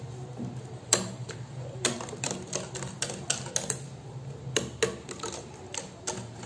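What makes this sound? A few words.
whisk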